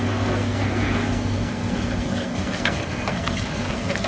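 Metal spoon stirring brown butter sauce in a stainless steel bowl, with faint light scrapes and clinks, over a steady low hum of kitchen machinery.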